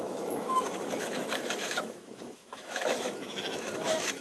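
A flock of sheep running out of a corral, with hooves scuffling and pattering on dirt and a few short bleats.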